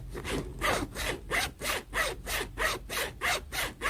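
Zipper on a handbag's inner pocket being pulled open in a series of short, faint strokes, about three a second.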